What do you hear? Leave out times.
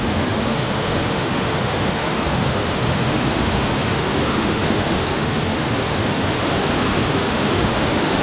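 Waterfall in heavy flow, swollen and overflowing, with a steady rush of water pouring over rocks and churning down a boulder-strewn stream bed.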